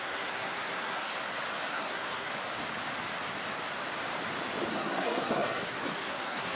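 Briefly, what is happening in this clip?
Tahquamenon Falls, a broad waterfall, giving a steady rush of falling water. A few low bumps of wind on the microphone break through.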